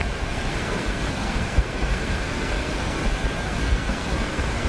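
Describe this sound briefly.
Wind buffeting the microphone over a steady rush of sea waves, with a faint steady high whine.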